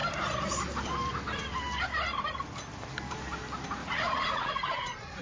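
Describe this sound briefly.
Domestic fowl calling over and over in busy clusters, with a low steady hum underneath.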